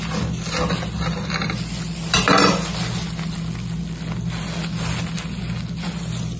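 Kitchen knife sawing through a bread-roll sandwich, with crust crackling and plastic gloves rustling, then the halves being handled. A brief louder sound about two and a half seconds in.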